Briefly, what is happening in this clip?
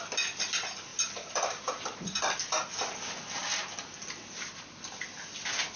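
Whippet puppy eating from a metal food bowl.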